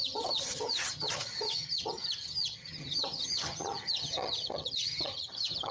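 A brood of young chicks peeping without a break, high short falling chirps several a second, over the low clucking of their mother hen.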